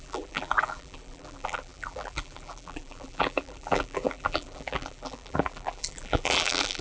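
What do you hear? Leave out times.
Biting and chewing crisp croffles (croissant waffles) topped with whipped cream and chocolate: a steady run of crackly crunches.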